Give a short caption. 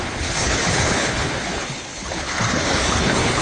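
Small waves washing onto a sandy beach in a steady, swelling wash.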